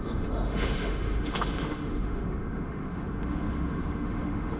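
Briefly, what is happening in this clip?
Birds chirping over a steady low outdoor rumble.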